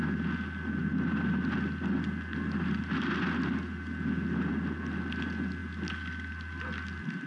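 Gusting wind buffeting an outdoor webcam's microphone, surging hardest at the start and again about three seconds in. A steady high electrical whine runs underneath.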